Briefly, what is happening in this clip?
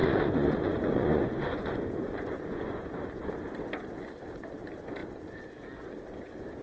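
Mountain bike ridden over a dirt and gravel trail.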